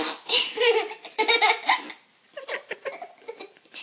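Laughter: a loud run of laughing in the first two seconds, then quieter, broken giggles.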